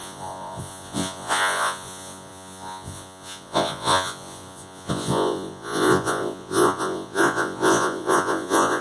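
Fabric rustling as it is smoothed by hand on a table, then, from about halfway, scissors cutting through the cloth in a steady run of snips, about three a second.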